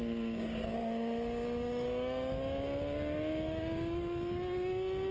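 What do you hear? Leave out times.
Yamaha R6's inline-four engine at race pace, heard from onboard the bike over wind rush. Its pitch drops as it slows into corners and rises slowly as it pulls out again.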